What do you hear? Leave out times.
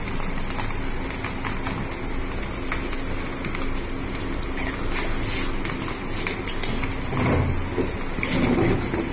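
Occasional clinks and knocks of kitchen utensils and cookware.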